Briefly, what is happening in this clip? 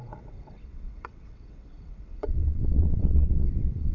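An FX Impact M3 air rifle is handled and fired: a cluster of sharp clicks and knocks.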